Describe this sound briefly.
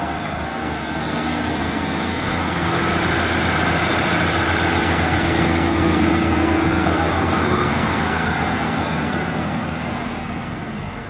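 Class 150 Sprinter diesel multiple unit pulling away, its underfloor Cummins diesel engines running under power.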